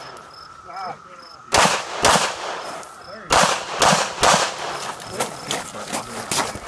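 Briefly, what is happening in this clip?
Rapid pistol shots fired in quick pairs and longer strings.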